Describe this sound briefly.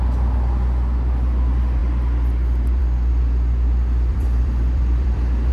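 Street traffic.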